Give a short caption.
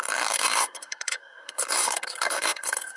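Paper and book-cloth-covered board being handled and rubbed against each other on a cutting mat.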